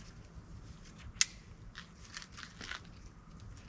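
Lineman's belt being unhooked and removed from around the tree: scattered small clicks and rustles of strap and hardware, with the sharpest click about one and a half seconds in.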